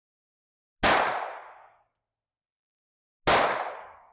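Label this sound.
pistol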